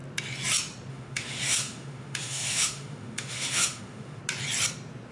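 DMT Diafold diamond sharpener, coarse 220-grit side, scraped along the edge of a dull skinning knife in repeated up-and-out strokes, six strokes about one a second. Each stroke is a rasping scrape that ends in a sharper, louder scrape. The steel is being ground down to fresh metal on a dull edge.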